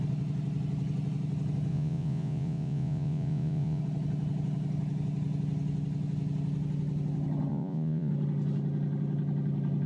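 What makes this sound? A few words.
car exhaust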